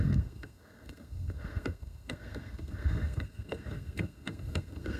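Scattered sharp metallic clicks and taps of nylock nuts being tightened with a hand tool onto the bolts that hold a kayak's front outrigger bar to its track, over uneven low rumbling, loudest at the very start.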